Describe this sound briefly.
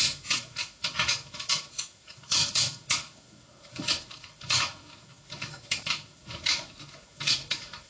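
Screwdriver working the bolts that hold a ceiling fan blade.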